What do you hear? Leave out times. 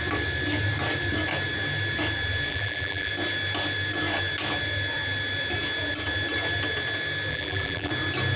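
Steel spatula stirring tempering seeds in hot oil in a steel kadai: scraping against the pan with irregular sharp clicks.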